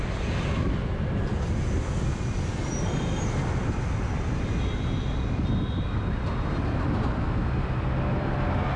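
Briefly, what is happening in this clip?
Busy city road traffic heard from a moving vehicle: a steady rumble of engines and tyres from motorbikes and cars passing, with a few short high tones over it.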